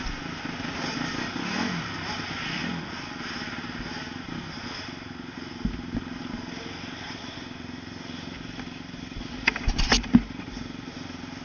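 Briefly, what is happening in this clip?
Motocross bike engine running steadily at low revs while ridden slowly.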